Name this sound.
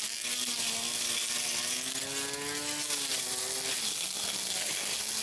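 grass trimmer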